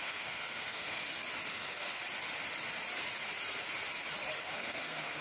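Waterfall pouring into a pool: a steady, even rush of falling and splashing water with a bright hiss.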